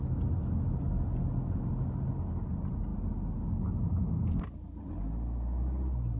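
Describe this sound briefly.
Inside the cabin of a moving 2011 Vauxhall Insignia 2.0 CDTI with its A20DTH diesel engine: engine and road noise with a steady low buzzing drone.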